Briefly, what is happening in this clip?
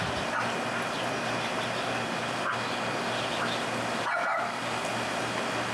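Small Pomeranian-type dog barking and yipping in play.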